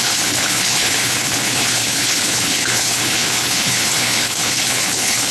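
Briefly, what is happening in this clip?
Rice cake cubes sizzling in hot oil in a cast-iron skillet, with a spatula scraping and clicking against the pan as they are stirred and turned.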